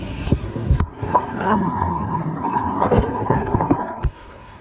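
Water running over a glass wall into a drain grate, then muffled underwater gurgling and bubbling as the microphone is held under the water. A knock sounds about half a second in and another near the end, where the sound drops away.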